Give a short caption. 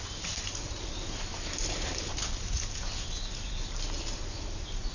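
German shorthaired pointer puppies scampering and tussling in long grass.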